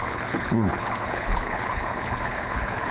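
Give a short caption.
Chunks of marinated fish fillet frying in butter in a small frying pan: a steady bubbling sizzle.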